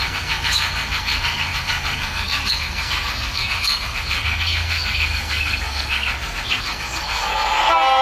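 N-scale model freight train rolling along the layout track, its small wheels clicking irregularly over the rail joints over a steady running noise. Near the end a held chord of several steady tones comes in and gets louder.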